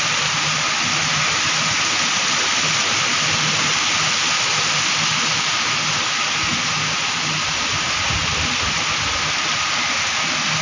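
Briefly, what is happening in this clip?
Heavy rain falling steadily, an even rushing hiss with no let-up.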